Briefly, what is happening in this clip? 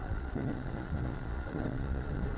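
Aonami Line electric train running, heard from inside its cab: a steady rumble of wheels on rail, with irregular clacks as the wheels pass over rail joints and points.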